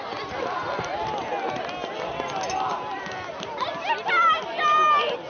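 Spectators' voices overlapping in chatter and calls, with two loud, high shouts a little after three and a half and four and a half seconds in.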